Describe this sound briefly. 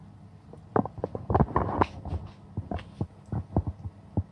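Soft thumps and knocks as tomato slices are laid into a nonstick frying pan and the pan and plate are handled.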